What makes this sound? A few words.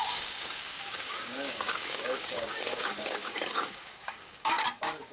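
frying food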